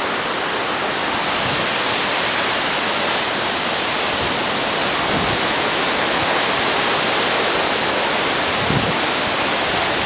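Waterfall: a steady rush of falling water, with a few faint low thuds.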